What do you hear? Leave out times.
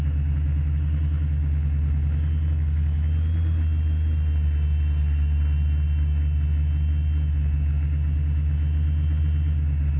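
AeroQuad quadrotor's brushless electric motors and propellers whirring steadily in flight.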